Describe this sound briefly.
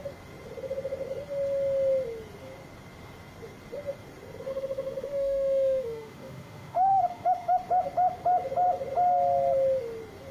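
Zebra dove (perkutut) cooing.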